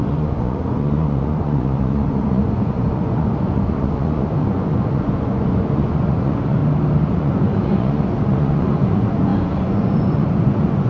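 MTR M-Train electric multiple unit at an underground platform: a steady rumble with a low hum, heard from behind the platform screen doors.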